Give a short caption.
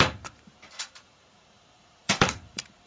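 Nerf Hammershot blaster being cocked and fired at a target: a series of sharp snaps and clicks.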